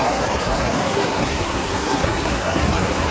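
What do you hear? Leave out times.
Fast, shallow mountain river rushing over stones beneath a wooden plank footbridge, a steady, even noise of running water, with some wind on the microphone.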